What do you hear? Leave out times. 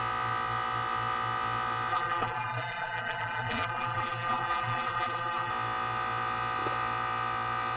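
2004 Carrier 10 SEER 3-ton heat pump outdoor unit running in defrost mode, its compressor giving a steady electrical buzzing hum while the outdoor fan is stopped.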